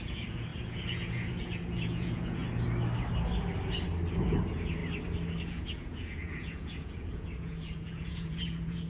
Birdsong, Traffic Sound, The weather is very hot
Zoom H2n MS +XY
9 September 2014, ~10:00